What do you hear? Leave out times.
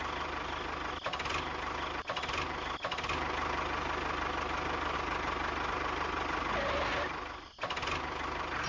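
Miniature DIY toy tractor running: a steady engine-like drone with a constant hum, broken by a few short clicks.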